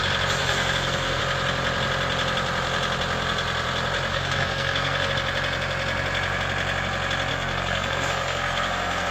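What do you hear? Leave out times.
Case IH Farmall 40B compact tractor's diesel engine idling steadily.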